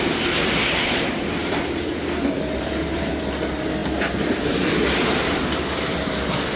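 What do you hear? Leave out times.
Heavy machinery running steadily at a scrap yard, its engine pitch wavering slightly, with scattered clanks and rattles of metal.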